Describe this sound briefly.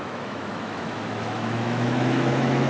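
Busy street traffic: cars and trucks running and passing.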